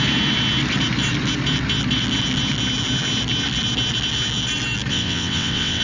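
A motor running steadily, with a low hum.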